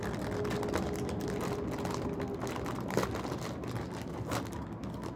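Plastic snack bag crinkling as it is pulled and torn open by hand: an irregular string of small, sharp crackles.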